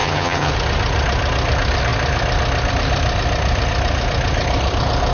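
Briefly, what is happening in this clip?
Ferguson TEF20's 2.1-litre four-cylinder diesel engine running steadily, pulling a mounted two-furrow plough.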